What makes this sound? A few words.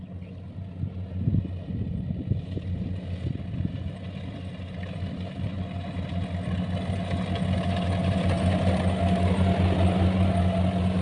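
combine harvester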